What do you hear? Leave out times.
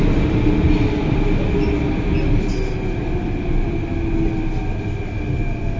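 Athens Metro train heard from inside the carriage, slowing as it pulls into a station: a steady rumble of wheels on rail with a motor whine falling slowly in pitch, the whole sound growing quieter.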